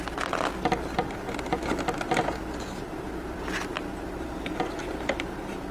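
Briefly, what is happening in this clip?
Small plastic toy figures being set into a plastic toy fridge.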